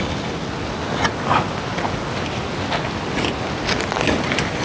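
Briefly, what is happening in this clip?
A few light clicks and scrapes of metal working at the dough-sealed lid of a dum biryani pot.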